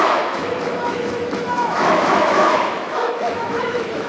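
Crowd of spectators and coaches shouting and calling out, many voices overlapping and swelling in waves.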